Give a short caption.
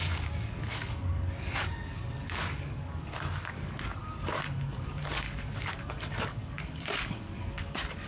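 Footsteps walking over a concrete path littered with gravel, broken brick and dry leaves: a run of uneven scuffs and clicks, with a steady low rumble under them.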